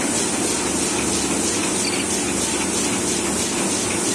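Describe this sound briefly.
Sheet-fed offset printing press running steadily: a continuous mechanical rattle with a constant high hiss.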